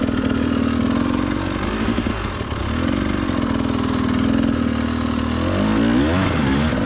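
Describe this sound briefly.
Husqvarna enduro motorcycle engine being ridden slowly over rocks, revving up and down again and again, its pitch rising and falling with the throttle.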